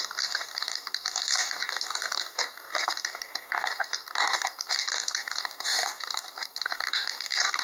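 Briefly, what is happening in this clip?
Foil wrapper of a Pokémon TCG booster pack being opened and handled.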